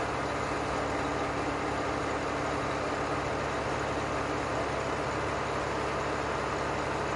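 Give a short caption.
Mack concrete pump truck's diesel engine running steadily.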